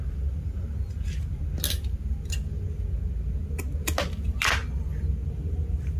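Small scissors snipping through paracord ends: a few short, sharp snips, the last and loudest about four and a half seconds in.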